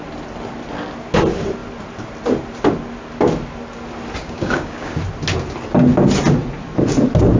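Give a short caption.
A thin plastic glue-up tub-surround panel being handled and pressed against the wall, giving irregular knocks and rustles as it flexes and bumps.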